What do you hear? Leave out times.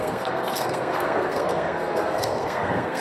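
Clay casino chips clacking as a dealer breaks down stacks and spreads them on the felt to count.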